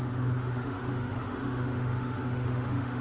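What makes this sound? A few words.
spray gun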